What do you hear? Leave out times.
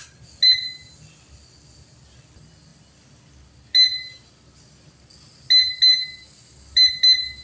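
Onemoon air fryer's touch panel beeping as its buttons are pressed to set the cooking timer.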